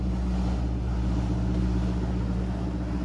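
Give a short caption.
Motorboat engine running steadily out on the lake, a constant low drone.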